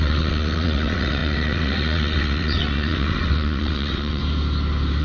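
Farm tractor engine running steadily as the tractor drives, a low even hum.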